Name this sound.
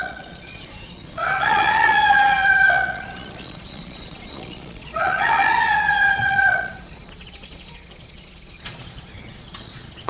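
rooster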